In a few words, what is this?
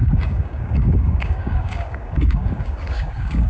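footsteps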